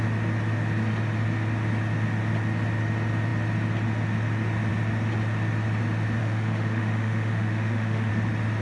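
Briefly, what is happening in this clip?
Vögele Super 1900-1 asphalt paver's diesel engine running steadily, a loud even drone with a strong low hum that holds unchanged.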